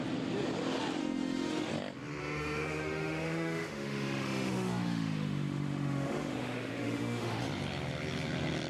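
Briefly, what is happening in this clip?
Supermoto racing motorcycles going past, several at once, their engines revving up and falling away through gear changes as they brake and accelerate through corners. The sound changes abruptly several times.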